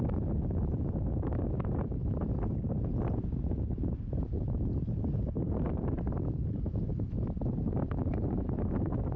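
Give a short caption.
Steady wind buffeting an action camera's microphone, with choppy water slapping against the boat's hull in scattered short splashes.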